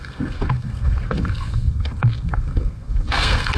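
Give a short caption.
Water slapping against the hull of a drifting personal watercraft, with scattered light knocks.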